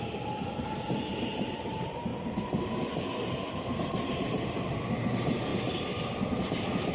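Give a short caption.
Taiwan Railway EMU3000 electric multiple unit pulling out of the station and accelerating past.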